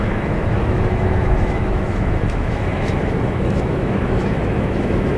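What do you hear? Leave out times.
Jet airliner engine noise: a steady, continuous roar.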